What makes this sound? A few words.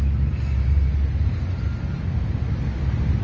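traffic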